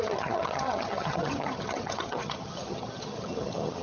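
Crowd reaction: scattered hand claps and cheering, laughing voices, dying down about two and a half seconds in to a quieter background murmur.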